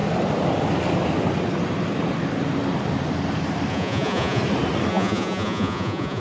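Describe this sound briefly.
Road traffic.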